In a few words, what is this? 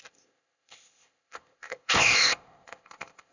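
nail gun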